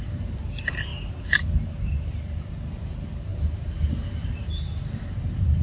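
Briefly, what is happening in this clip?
Pig-tailed macaque chewing and biting a corn cob, with a few sharp crunching clicks, over a steady low outdoor rumble. Faint scattered bird chirps and a steady high insect whine run behind it.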